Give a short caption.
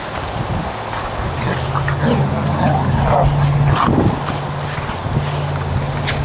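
Two dogs play-fighting on grass: scuffling with sharp clicks and knocks now and then, and a few brief dog noises. A low steady hum comes and goes in the background.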